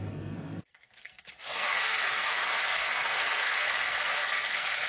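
Fresh curry leaves frying in hot oil in a kadai. A few crackles about one and a half seconds in, then a steady sizzle.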